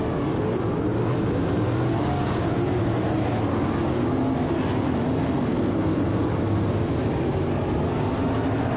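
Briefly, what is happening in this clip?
Several winged sprint car engines running at race pace, a dense, loud engine racket with pitches that waver and bend as the cars go through the turns, mixed with the FPV quadcopter's motors whining close to the microphone.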